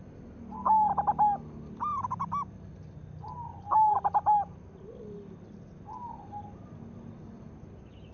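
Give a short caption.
Zebra dove (perkutut) cooing.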